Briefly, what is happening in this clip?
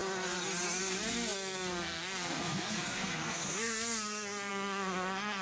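Youth 65 cc two-stroke motocross bikes revving hard, the engine pitch climbing and dropping again and again as the riders work the throttle, over a steady engine hum.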